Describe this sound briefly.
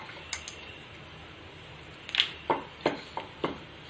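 Wooden rolling pin rolling out thepla dough on a rolling board: irregular clacks and knocks, with bangles clinking on the wrists.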